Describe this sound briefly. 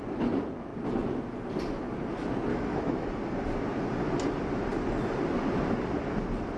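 Moscow Metro 81-740/741 'Rusich' train running between stations, heard from inside the car: a steady rumble with scattered clicks of the wheels over the rails.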